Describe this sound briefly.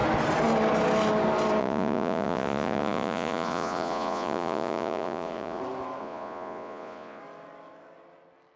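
Several drift cars, including a Nissan Silvia, with their engines revving hard and their pitch rising and falling as they slide through a corner.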